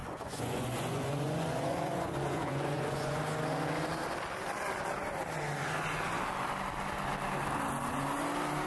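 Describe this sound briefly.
A performance car engine revving hard again and again.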